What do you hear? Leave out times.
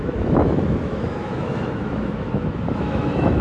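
Caterpillar TH406AG telehandler's turbo diesel engine running as the machine drives and lifts its boom, the engine note rising and falling with the throttle.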